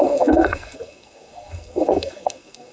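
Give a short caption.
Underwater ambience through a camera housing.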